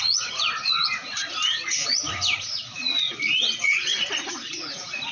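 Many caged songbirds chirping, squawking and whistling over one another in a dense, busy chorus of quick rising and falling notes.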